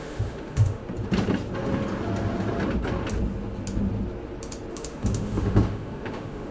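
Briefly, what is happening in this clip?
Computer keyboard typing: faint, irregular keystrokes.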